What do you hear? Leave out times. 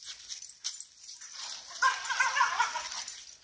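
A dog vocalising during play: short, faint cries.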